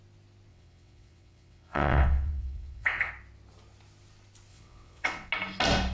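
Carom billiard shot: about one and a half seconds in, a loud hard knock with a ringing decay as the cue ball is struck and driven against the cushion, then about a second later a sharp click of ivory-like balls colliding. Near the end come a quick series of knocks and a heavier thud.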